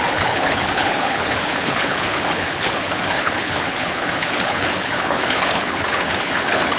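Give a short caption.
Steady heavy rain falling, an even hiss with scattered sharp ticks of drops striking a nearby surface.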